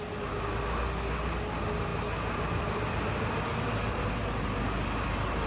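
Diesel engine of an XD926G 2-ton wheel loader running steadily under load as the machine drives with a stack of lumber on its forks.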